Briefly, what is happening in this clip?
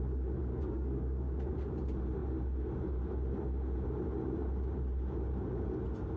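A De Havilland Canada Dash 8-400's Pratt & Whitney PW150A turboprop engine and six-bladed propeller, heard from inside the cabin while taxiing. The drone is steady and unchanging, with a deep hum and a stack of steady propeller tones.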